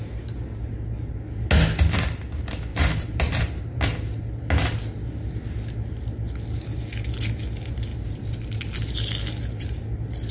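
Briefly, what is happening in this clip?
Hard-boiled eggs being cracked and peeled by hand over a stainless steel pot of water: a string of sharp clicks and taps of egg and shell against the pot and a glass bowl.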